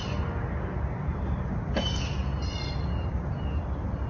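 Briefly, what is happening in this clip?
Bald eagle calling.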